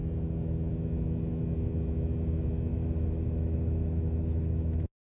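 Jet airliner cabin noise: the engines' steady low drone with rushing air, heard from a window seat. It cuts off suddenly about five seconds in.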